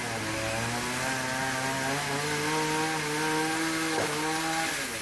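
Chainsaw running at steady throttle in tree work, its pitch rising a little about two seconds in and dropping off near the end as the throttle is released. A sharp click about four seconds in.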